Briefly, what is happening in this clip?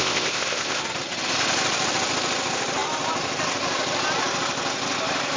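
Antique Harley-Davidson motorcycle engines idling steadily, with voices of people standing around.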